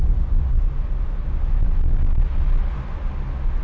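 Car driving along, heard from inside the cabin: a steady, heavy low rumble of road and wind noise.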